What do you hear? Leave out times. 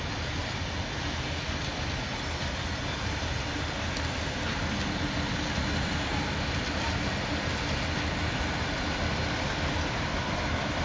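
Two diesel locomotives, 421-class 42107 and 49-class 4903, running as they move the train in reverse. Their engines make a steady drone that grows louder as they draw nearer, with a thin high squeal in the later part.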